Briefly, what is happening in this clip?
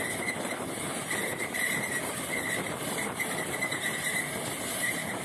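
New Holland 3230 tractor's three-cylinder diesel running under load while its red front-mounted reaper cuts dry crop.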